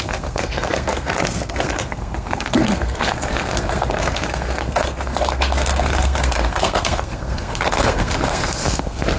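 Plastic bag of diatomaceous earth crinkling as it is handled and snipped open with scissors: a steady run of small, irregular crackles.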